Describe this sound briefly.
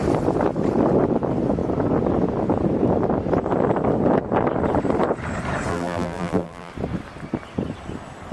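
Radio-controlled short-course truck running flat out and sliding across grass and dirt, its motor and tyres making a loud, noisy rush.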